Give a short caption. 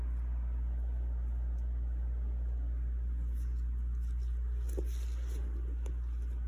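A steady low hum throughout, with faint rustles and small clicks from gloved hands pulling a needle and string through a skinned lynx pelt to stitch a hole.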